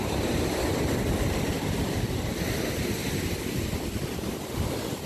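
Rough surf breaking and washing up a sandy beach as a steady rushing, with wind buffeting the microphone.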